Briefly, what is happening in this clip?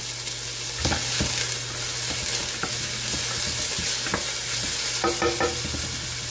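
Diced onion frying in hot olive oil in a stainless steel pan, a steady sizzle, with a wooden spoon tapping and scraping against the pan as it is stirred.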